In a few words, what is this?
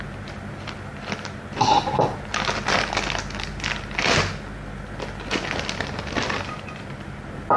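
plastic bag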